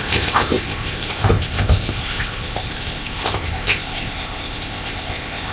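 Water running steadily from a tap into a sink, with a few light clicks and knocks over it in the first few seconds.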